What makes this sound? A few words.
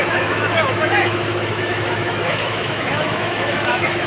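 tractor engine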